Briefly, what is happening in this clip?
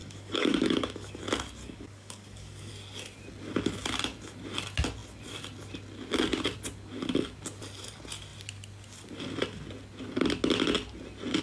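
Close-miked bites and chewing of crushed purple ice.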